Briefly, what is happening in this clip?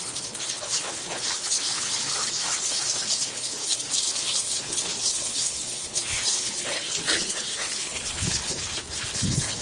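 Water jet from a hose spraying onto a motorcycle engine and splashing off its metal cases, a steady hiss of water.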